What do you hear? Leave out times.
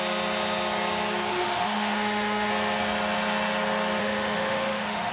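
Arena goal horn blaring one long, steady note over a cheering, clapping crowd, the signal of a home-team goal.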